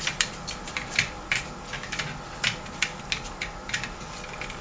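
Irregular small clicks and taps of a plastic iPad holder being screwed by hand onto the threaded mount of a magic arm.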